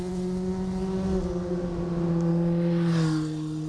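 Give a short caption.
Sport motorcycle's inline-four engine running under way at fairly high revs.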